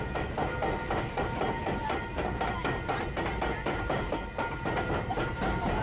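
River-rapids ride's raft lift conveyor clattering as it hauls a round raft up the incline. The knocks come in a quick, even rhythm of about four to five a second.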